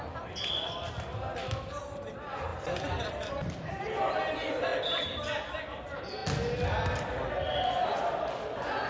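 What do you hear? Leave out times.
Indoor volleyball play in an echoing gymnasium: the ball is struck and bounces in sharp, separate thuds, with players' shouts and chatter around them.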